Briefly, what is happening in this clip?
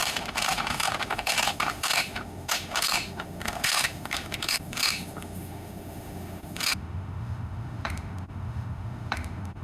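Plastic pop-up toy's lids and buttons snapping as they are pressed shut and worked by hand.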